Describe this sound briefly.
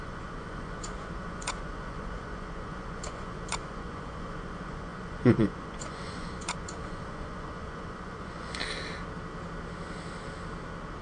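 Computer keyboard keystrokes and mouse clicks, in short scattered clusters separated by long pauses, over a faint steady room hum.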